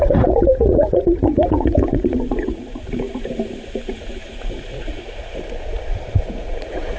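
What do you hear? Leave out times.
Water gurgling and sloshing heard underwater through a GoPro's waterproof housing while snorkelling.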